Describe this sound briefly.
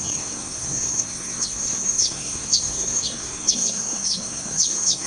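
Wild birds calling in runs of quick, high, downward-sweeping chirps, in several bursts, over a steady high-pitched insect drone that pulses evenly.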